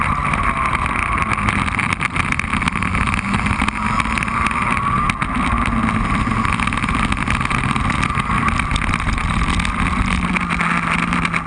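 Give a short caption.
Racing kart engine running at speed, heard from on board, its pitch rising and falling several times as the kart accelerates out of corners and slows into the next.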